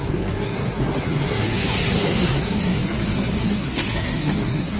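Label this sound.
car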